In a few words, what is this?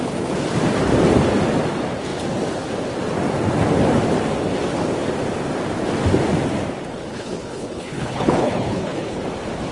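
wind noise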